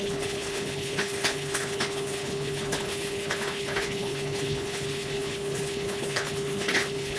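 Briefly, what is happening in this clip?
High-voltage arcs from a microwave oven transformer crackling irregularly through a plasma TV panel, with a steady electrical hum underneath.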